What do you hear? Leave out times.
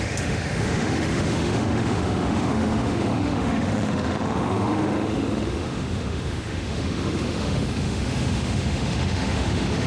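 A procession of motorcycles riding slowly past, many engines running together in a loud, steady low drone.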